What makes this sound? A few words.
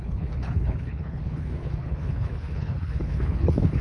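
wind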